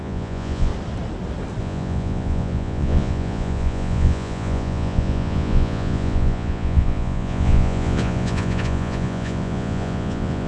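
Wind buffeting the microphone over the steady wash of ocean surf, with a few light clicks and ticks about seven and a half seconds in.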